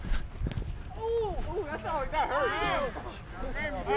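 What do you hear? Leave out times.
Rumbling and thumps on a body-worn action-camera microphone as a player runs across grass.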